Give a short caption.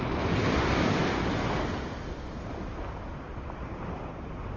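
Surf breaking on a sandy beach.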